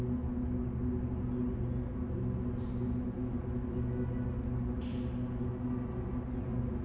vent of an underground tank for the park water fountain
22 February 2010, 14:29